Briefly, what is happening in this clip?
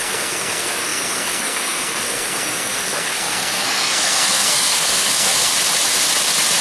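Shallow creek water running over rock ledges and riffles, a steady rushing.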